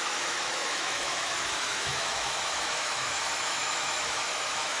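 Dyson Supersonic hair dryer running at a steady speed, blowing onto the hair: an even rush of air with a thin, high, steady whine above it.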